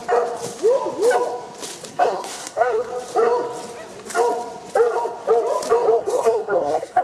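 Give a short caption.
A pack of foxhounds baying together, many overlapping cries without a pause. The hounds are marking to ground: the sign that a fox has gone to ground in an earth.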